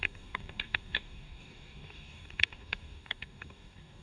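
Sportfishing boat at sea: a steady low rumble from the boat with irregular sharp clicks and ticks, a few a second.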